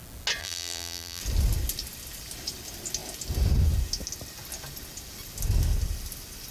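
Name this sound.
frying onions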